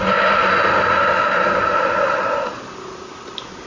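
A woman's long, soft exhale, a deliberate deep breath out in a relaxation breathing exercise, lasting about two and a half seconds and fading away.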